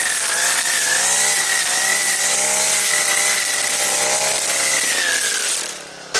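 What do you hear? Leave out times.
Knockoff Honda GX50-style four-stroke engine on a kombi string trimmer running at high revs while the string head cuts weeds, its pitch rising and falling with the throttle, over a high whine.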